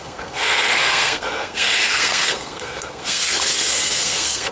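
Three long puffs of breath blown by mouth into the valve of a small inflatable, each a rushing hiss, the last the longest, with a couple of small clicks between the second and third.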